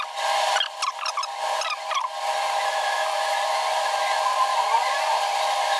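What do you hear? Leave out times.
A steady whirring hum of a small motor, holding several steady tones with a hiss above.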